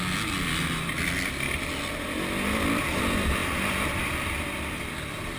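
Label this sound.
dirt bike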